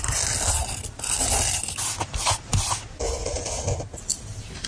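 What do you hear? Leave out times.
Paper-craft sounds of journal decorating: scissors cutting paper, with tearing, rustling and scattered sharp taps coming in irregular bursts.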